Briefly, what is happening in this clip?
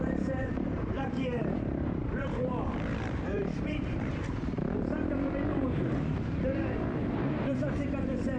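Kawasaki KX450F four-stroke motocross engine revving, its pitch rising and falling over and over as the bike is ridden round a dirt track, heard close up from the rider's helmet.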